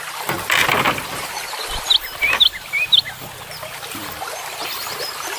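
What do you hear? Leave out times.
Water splashing.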